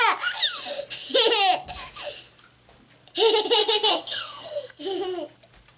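Toddler laughing in four high-pitched bursts with short pauses between them.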